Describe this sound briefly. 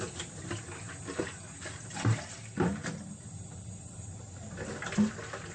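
Kitchen tap running into a plastic basin in a sink as potatoes are scrubbed and washed by hand, with splashing and a few sharp knocks.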